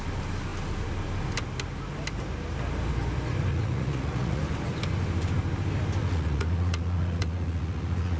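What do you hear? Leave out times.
Cabin sound of a 2002 MCI D4000 coach bus under way: the engine's low drone builds and holds for more than half the time.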